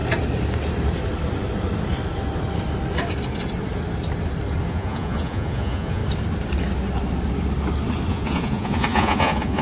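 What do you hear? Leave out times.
Road traffic on a wet street: a steady low engine rumble.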